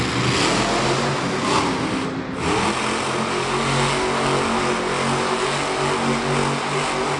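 Monster truck engine running at high revs as the truck spins a donut, a loud steady drone that dips briefly just before two and a half seconds in.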